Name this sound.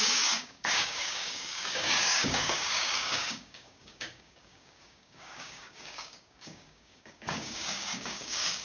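steam iron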